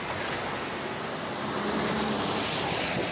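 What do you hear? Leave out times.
Cars and a truck driving one after another over a railway level crossing.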